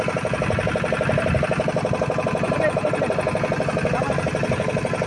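A fishing boat's engine running steadily, with a rapid, even chugging.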